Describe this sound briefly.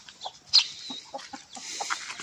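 Farmyard hens clucking while they feed.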